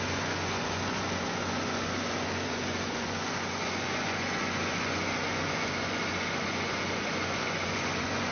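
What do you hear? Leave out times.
John Deere 6090HF485 9.0 L inline-six diesel engine of a Stateline 270 kW standby generator set, running steadily at its constant generator speed.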